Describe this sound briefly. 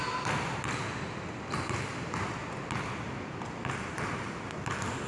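Basketballs bouncing on a hardwood gym floor.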